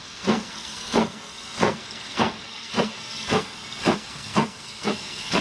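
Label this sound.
steam locomotive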